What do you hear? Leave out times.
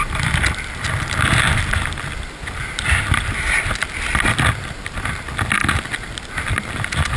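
Skis turning through deep powder snow.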